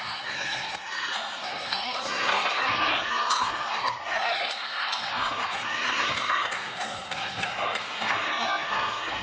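Basketball bouncing on a hardwood gym floor, with spectators' voices echoing in the hall. A referee's whistle sounds shrilly near the end.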